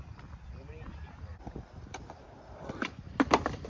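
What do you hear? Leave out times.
Skateboard wheels rolling on concrete with a low rumble, broken by several sharp clacks of the board slapping and hitting the ground during flip-trick attempts off a concrete stair set.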